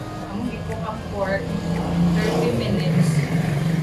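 A passing motor vehicle's engine, swelling over the first two seconds and staying strong toward the end, with voices over it.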